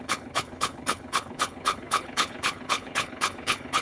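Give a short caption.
Six-cylinder diesel engine of a FAW truck running with one injector removed.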